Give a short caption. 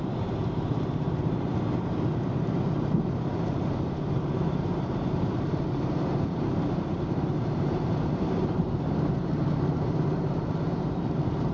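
Steady rumble of a car driving at highway speed, heard from inside the cabin: tyre and engine noise running evenly, with no separate events.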